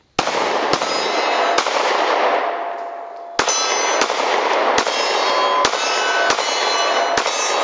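SCCY CPX-2 9mm pistol firing Armscor rounds: a string of about nine shots, with a pause of nearly two seconds after the third, and steel targets ringing with clear tones between the shots.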